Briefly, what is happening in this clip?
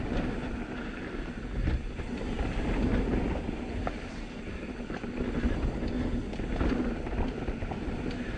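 Intense M16 downhill mountain bike ridden fast over rough dirt trail.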